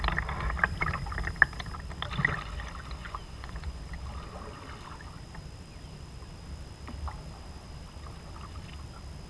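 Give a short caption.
Kayak paddling on calm water: paddle strokes with water swishing and dripping.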